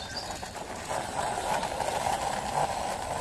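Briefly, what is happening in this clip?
Vehicle engine sounds that change from one segment to the next.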